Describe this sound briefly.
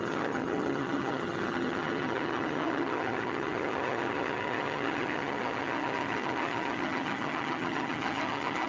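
Pillar drill running with a freshly reground twist drill boring into mild steel.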